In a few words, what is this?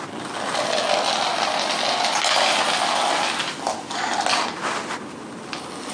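wind-up toy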